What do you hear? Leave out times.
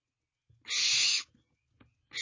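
Barn owlets giving repeated rasping hisses.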